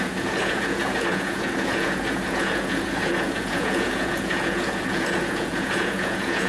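Hand-cranked plastic rotary food chopper turned steadily, its gears and blades giving a continuous rattling whir as they chop vegetables.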